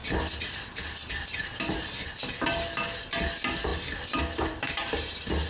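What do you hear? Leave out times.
A spatula stirring and scraping beaten rice flakes (poha) around a metal pan as they fry, with many irregular scrapes and clicks against the pan over a steady sizzle.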